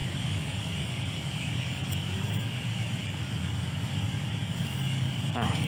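A steady low rumble of background noise with nothing else distinct, and one short spoken word near the end.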